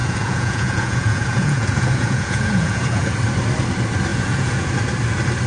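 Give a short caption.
Car engine and road rumble heard from inside the cabin as the car drives slowly over a dirt road, a steady low hum with a faint high whine over it.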